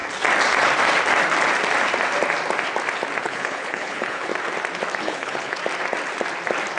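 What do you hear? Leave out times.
Audience applauding.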